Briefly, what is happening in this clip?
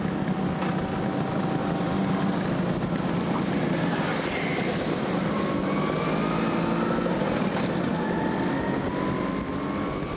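Motor scooter engines running as a group rides along, the pitch repeatedly rising as they rev up through the gears, over steady wind noise.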